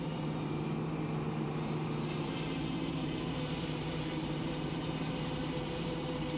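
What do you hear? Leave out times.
Circular sawmill running with a steady low drone, its large circular blade sawing a white pine log. The sound turns harsher and brighter in several stretches while the blade is in the wood.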